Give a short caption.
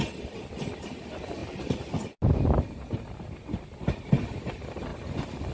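Passenger train running, heard from inside the coach: a steady rumble with irregular wheel clacks over the rail joints.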